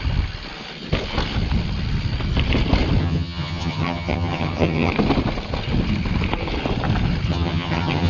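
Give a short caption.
Mountain bike descending a rough enduro trail: wind buffeting the microphone and tyres rolling over dirt and rock, with frequent irregular knocks and rattles from the bike.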